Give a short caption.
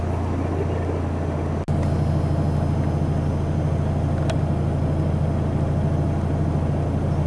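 Car engine idling steadily as a low, even hum.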